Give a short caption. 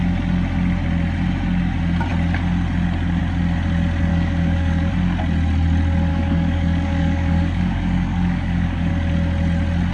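Mini excavator's diesel engine running steadily.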